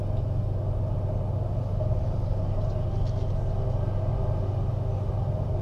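Electric passenger train running at speed, heard from inside the carriage: a steady low rumble with a steady mid-pitched whine, and a few faint light clicks.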